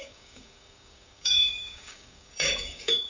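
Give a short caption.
Metal pieces being handled, clinking and knocking together in irregular sharp strikes, about seven in all, several of them ringing briefly.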